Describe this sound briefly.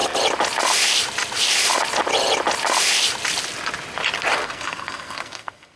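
A car tyre slowly rolling over and crushing a run of objects on asphalt: a soda-filled balloon bursting and splashing, a painted egg shell cracking, and aluminium foil trays crinkling flat.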